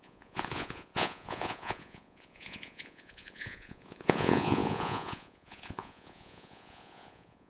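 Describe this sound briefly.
A cardboard shipping case being opened by hand: packing tape cut and torn in a series of scratchy strokes.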